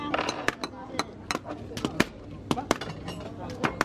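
Indistinct voices talking over irregular sharp clicks and knocks, about a dozen in four seconds, the knocks the loudest sounds.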